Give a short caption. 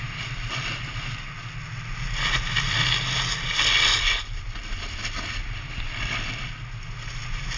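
Snowboard riding fast down a groomed slope: wind buffeting the pole-mounted camera's microphone as a low rumble, with the hiss and scrape of the board on snow swelling in several bursts.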